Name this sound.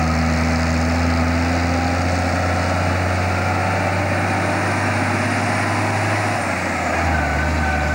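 truck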